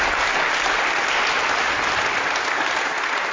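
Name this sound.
applause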